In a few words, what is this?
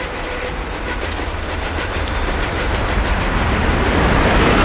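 jet engine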